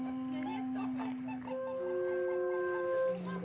Hosingen, Luxemburg - Hosingen, nature park house, summer fair, water orchestra
Auf dem Sommer-Familienfest des Naturpark Hauses. Die Klänge des Wasserorchesters.
At the summer family fair of the nature park house. The sounds of the water orchestra.
Hosingen, Luxembourg, 5 August 2012, 14:30